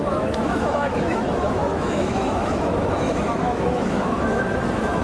Istanbul, Istiklal caddesi at night
Istiklal Caddesi, the street of the many manias. Whatever you do expect, its there. If there is such a thing as the aesthetics of the crowds, it comes to a climax in this place during the night. The result is a sonic conundrum. The recording was made walking down the street for approximately 500 meters.